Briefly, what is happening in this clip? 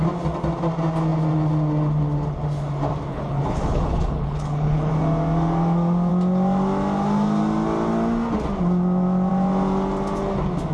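Honda Civic engine heard from inside the cabin while being driven hard on a race circuit. The revs climb steadily and drop sharply at two upshifts, with a few short dips and recoveries in between. Road and tyre noise run underneath.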